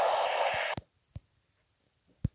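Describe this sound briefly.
TGV high-speed train passing at speed: a steady rushing noise with little bass.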